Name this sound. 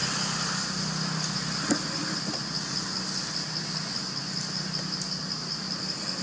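engine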